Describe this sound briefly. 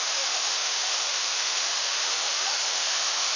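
Large waterfall plunging into its pool, heard up close at its base: a loud, steady rush of falling water and spray that does not change.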